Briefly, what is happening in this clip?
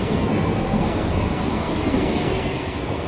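West Midlands Railway diesel multiple unit passing at close range.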